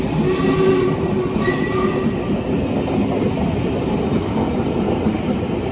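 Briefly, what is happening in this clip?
A locomotive-hauled train runs through a station: a steam locomotive and diesel at its head, pulling a rake of coaches.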